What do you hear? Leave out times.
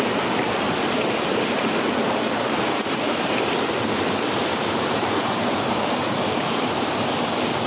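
Steady rush of flowing stream water, a continuous even noise with no breaks.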